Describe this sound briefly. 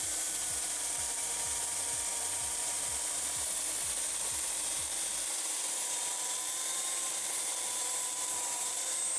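Oregon CS1500 15-amp corded electric chainsaw running steadily with a high whine as its 18-inch chain cuts through a dry log.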